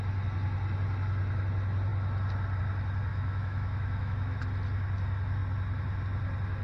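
Fishing boat's engine running with a steady low hum, and a single sharp knock near the end.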